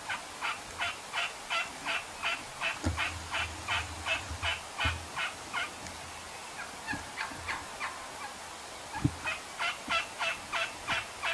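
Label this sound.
turkey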